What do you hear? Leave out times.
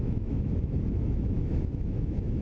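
Wind buffeting the microphone on an electric sportbike ridden at about 50 km/h: a steady, loud low rumble.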